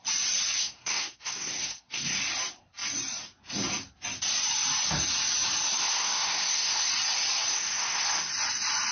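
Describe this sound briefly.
Aerosol can of truck bed liner spraying.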